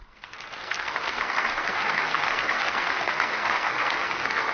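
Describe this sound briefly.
Many people clapping, an applause sound.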